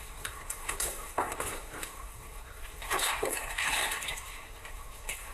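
Stainless steel dog bowls clinking and scraping in a raised feeder as a puppy noses into one and paws into the other, which holds water and ice cubes. The clinks come irregularly, with a busy run of them about three to four seconds in.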